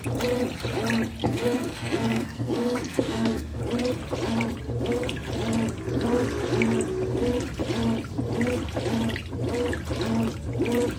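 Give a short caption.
Consul CWE13AB 13 kg top-load washing machine agitating a full tub of water and laundry at its level-4 agitation setting. Water sloshes and churns in a regular back-and-forth rhythm over the steady hum of the drive motor. The sound starts suddenly.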